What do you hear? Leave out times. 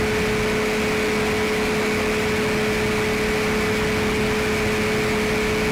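Powered parachute's engine and propeller running steadily in flight, a loud constant drone.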